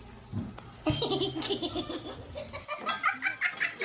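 A person laughing, a quick string of ha-ha sounds starting about a second in and going higher in pitch near the end.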